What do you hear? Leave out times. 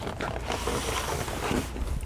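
Large cardboard drone box being handled and opened.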